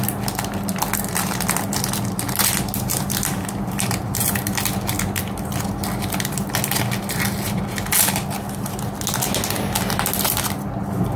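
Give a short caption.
Foil booster-pack wrappers crinkling and tearing as trading card packs are opened by hand, with a few sharper snaps, over a steady low hum.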